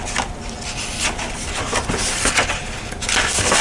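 Paper page of a picture book being turned by hand: soft rustling and small clicks and taps, with the sharpest click about three and a half seconds in.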